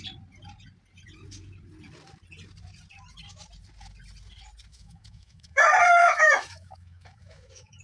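Soft rubbing of a cloth over a juicer's plastic motor base as it is wiped clean. About five and a half seconds in, a loud animal call with a wavering pitch cuts in for just under a second, the loudest sound.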